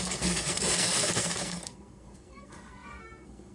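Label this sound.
sewing machine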